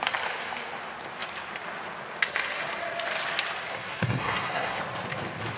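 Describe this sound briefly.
Live rink sound of an ice hockey game: skates scraping and sticks and puck clacking in quick, irregular knocks, with voices calling out.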